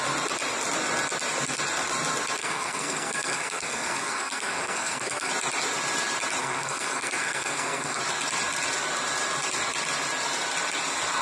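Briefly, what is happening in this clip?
HO scale model freight train rolling past on the track: a steady running whirr with frequent sharp clicks of the wagon wheels crossing rail joints.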